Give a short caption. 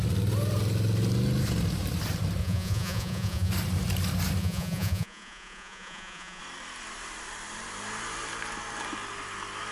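Can-Am Renegade ATV engine revving hard as the quad ploughs through a deep mud puddle, its pitch rising and falling with the throttle, with mud and water splashing.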